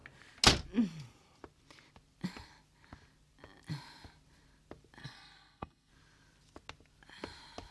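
A wooden front door shut with a thunk about half a second in, followed by scattered soft footsteps and light knocks on a wooden floor.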